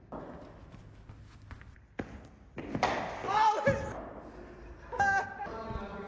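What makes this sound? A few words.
cricket bat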